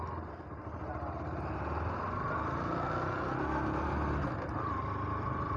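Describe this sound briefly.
Yamaha SZ motorcycle's single-cylinder engine running while riding at low speed, with road and wind noise.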